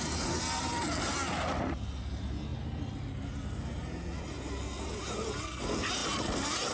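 Sur-ron X Light Bee electric dirt bike riding past on loose sand: an electric motor whine that wavers in pitch under the hiss of knobby tyres throwing up sand. It passes close twice, loudest about one and a half seconds in and again near the end.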